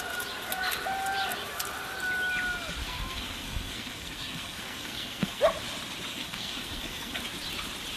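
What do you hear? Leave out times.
Birds calling faintly: scattered short chirps and a few brief whistled notes.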